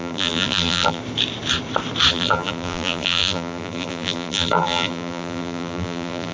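Chef's knife slicing fresh strawberries on a wooden cutting board: soft cuts with light knocks of the blade on the board, a few sharper than the rest. It stops about five seconds in.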